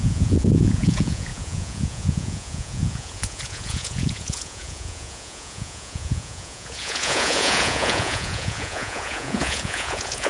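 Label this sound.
water splash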